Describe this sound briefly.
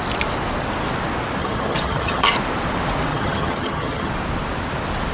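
Knife trimming skin from a raw chicken breast on a wooden cutting board: soft wet squishing and small clicks over a steady hiss.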